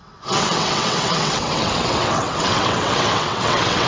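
Harbor Freight propane torch (item 91037) firing at full blast with its turbo trigger open, a loud, steady rushing of propane flame like a jet afterburner. It starts suddenly about half a second in.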